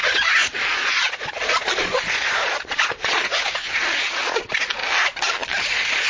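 Latex modelling balloon being twisted into a row of small bubbles between the hands, the rubber rubbing against itself and the fingers in a continuous scratchy, broken-up rubbing.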